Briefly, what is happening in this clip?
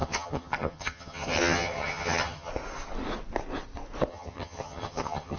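A mouthful of foam ice being chewed: a run of crisp crunches and crackles.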